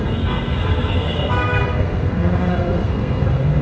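Steady street traffic rumble with car horns tooting in held tones, under a person talking.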